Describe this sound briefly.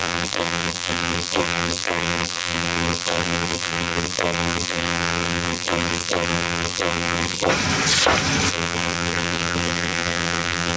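Kitchen knife shredding a head of cabbage on a plastic cutting board.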